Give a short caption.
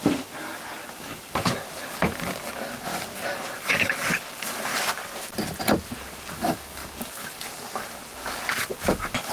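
Wet clay and stones being handled and pressed by gloved hands while building up a clay fireplace over a wire arch.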